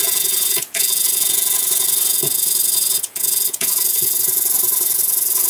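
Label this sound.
sandpaper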